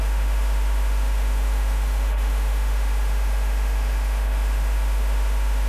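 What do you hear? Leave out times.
Steady electrical hum with a buzzy stack of overtones, typical of mains hum on the audio line.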